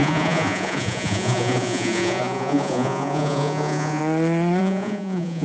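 Peugeot 206 RC rally car's engine under hard acceleration, its pitch climbing steadily for several seconds, then dropping sharply near the end.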